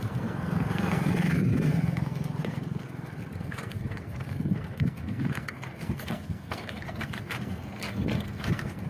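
A motorcycle passes, its engine swelling to the loudest point about one and a half seconds in and then fading, over the scattered clicks and rattles of a bicycle being ridden.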